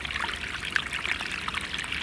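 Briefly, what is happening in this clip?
Snowmelt water rushing fast along a channel in road ice, a steady gurgling rush with many tiny pops, a sound like the sea.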